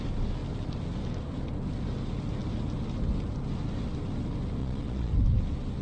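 A car driving in heavy rain: a steady low rumble of road and engine noise with a faint hiss of rain, and a short low thump right at the start and again about five seconds in.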